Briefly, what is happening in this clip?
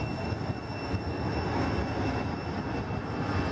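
DC-10 air tanker's three turbofan engines.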